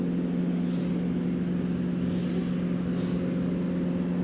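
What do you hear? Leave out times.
An engine running steadily at a constant speed throughout, with faint voices over it.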